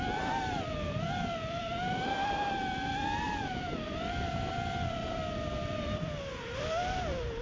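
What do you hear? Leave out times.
Racing quadcopter's four Emax 2205 2600kv brushless motors spinning DAL 5045 three-blade props, heard from on board as a loud whine whose pitch rises and falls with throttle.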